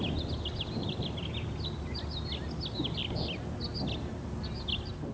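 Small birds chirping in many quick, short notes, several overlapping, over a low steady rumble. It fades out near the end.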